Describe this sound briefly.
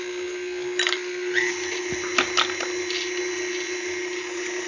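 Electric stand mixer running steadily with its paddle beating creamed butter and sugar in a glass bowl, a continuous motor hum.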